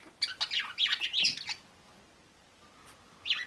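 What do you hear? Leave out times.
Pet conure chirping in short bursts of high chirps and squeaks.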